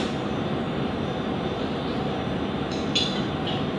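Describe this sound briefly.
Light clinks of a metal measuring spoon against a glass olive-oil bottle and a stainless steel mixing bowl as oil is measured into the bowl: a handful of short, sharp clicks.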